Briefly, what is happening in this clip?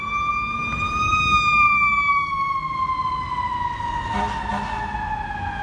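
Fire engine siren wailing: the pitch climbs steeply to a peak.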